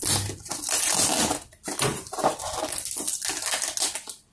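Packing tape on a cardboard box being scratched at and peeled with fingernails: irregular scratching and crinkling, becoming a run of quick small scrapes in the second half, then stopping shortly before the end.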